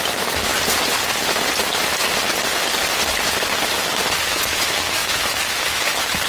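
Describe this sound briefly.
Heavy rain falling steadily on forest leaves, an even hiss full of close drop hits.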